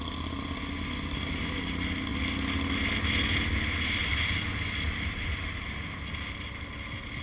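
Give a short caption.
Motorcycle engine running steadily at road speed, heard from an onboard camera with wind noise over the microphone.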